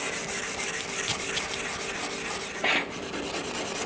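Small hand wire brush scrubbing fast back and forth along the beveled edge of a cold-rolled steel plate: a steady scratching, with one brief louder scrape about three seconds in. It is cleaning the mill oil off the edge to bare metal before TIG welding.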